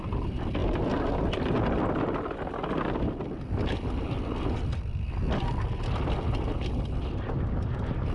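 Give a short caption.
Wind buffeting an action camera's microphone on a fast downhill mountain bike run, with the rumble of knobby tyres and the rattle of the bike over dirt and a wooden plank berm.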